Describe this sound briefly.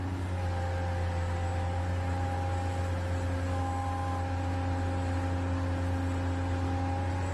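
Huina 1580 RC excavator's electric motors running with a steady hum and whine as the arm and bucket work, the whine's pitch shifting slightly as different motions start and stop.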